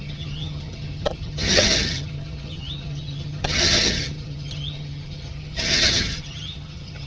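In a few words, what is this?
coffee beans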